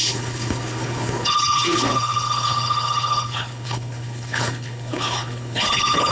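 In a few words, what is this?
telephone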